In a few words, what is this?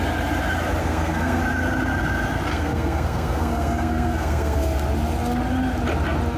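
excavator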